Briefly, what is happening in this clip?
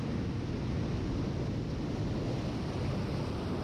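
Surf breaking and washing over a rocky shore, with wind buffeting the microphone: a loud, steady rumbling wash.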